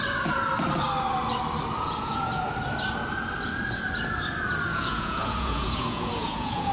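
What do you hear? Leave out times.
Several sirens wailing at once, their tones rising and falling in slow overlapping sweeps.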